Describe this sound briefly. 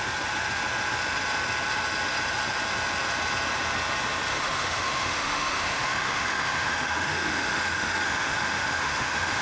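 Small-block Chevy V8 idling under an open hood while its ignition timing is nudged up at the distributor.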